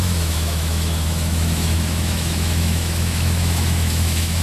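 Vehicle engine running with a steady low drone as it drives through a flooded street, with a constant rushing wash of water over it.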